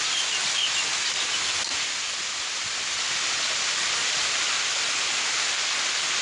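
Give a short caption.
Steady rain falling on a field of leafy crops.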